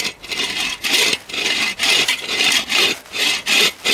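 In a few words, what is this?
bow saw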